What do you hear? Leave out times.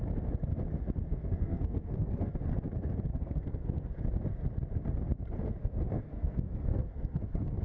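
Wind buffeting the microphone of a bonnet-mounted camera, a dense, steady rumble. Under it is the running engine and road noise of a 1979 Land Rover Series 3 109" driving on the road.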